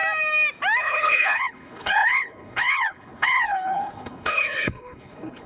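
A series of about seven shrill, nasal, honking cries of about half a second each. The first few hold one high pitch and the later ones rise and fall.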